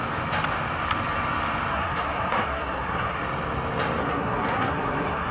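A tractor engine running steadily as it pulls a plow, heard from across the field, with several short gull calls scattered over it.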